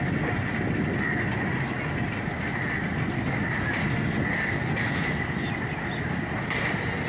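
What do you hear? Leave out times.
Passenger train coaches rolling along the track, a steady rumble with scattered sharp wheel clacks over the rails.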